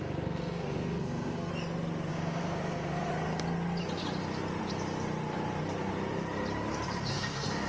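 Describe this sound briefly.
Go-kart engine running and being driven, its pitch rising and falling with the throttle.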